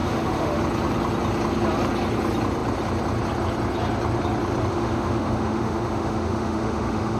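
Ashok Leyland truck's diesel engine idling steadily, a low even rumble.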